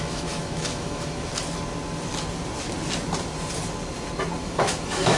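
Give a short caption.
A low steady hum with a few faint light clicks.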